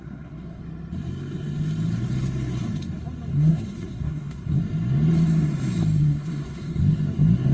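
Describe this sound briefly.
Off-road 4x4's engine running steadily.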